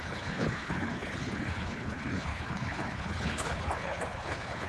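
Loaded coal train rolling past: a steady rumble of freight cars on the rails, with quick ticks of footsteps on gravel.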